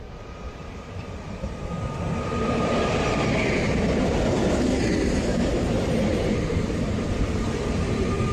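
Electric multiple unit passing along the platform close by. Its rumble and wheel noise build to a peak about five or five seconds in, where a whine falls in pitch as the front passes. The cars then keep running past with a steady rumble and a thin whine.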